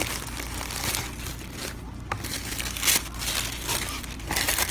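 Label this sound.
plastic wrapping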